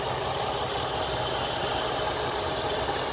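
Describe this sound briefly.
Chevrolet 409 cubic-inch V8 (340 hp version) idling steadily, heard up close in the engine bay by the alternator and fan belts.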